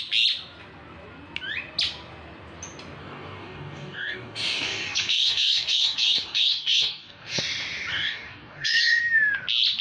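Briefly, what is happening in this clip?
Asian pied starling (jalak suren) calling.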